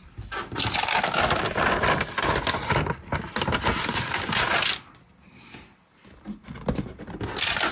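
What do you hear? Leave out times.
Clear plastic sticker sheet crinkling as it is handled, in two long stretches of crackling with a short pause between.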